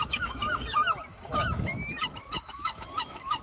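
A flock of birds calling: many short, hooked calls overlapping one another, several each second.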